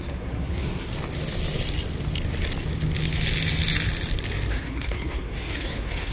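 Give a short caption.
Several cats eating dry kibble together: a dense, irregular run of small crisp crunches as they chew.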